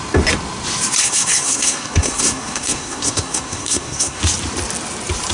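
Oiled hands pressing and kneading soft yeast dough on a silicone mat: faint, irregular squishing and patting with small sticky clicks.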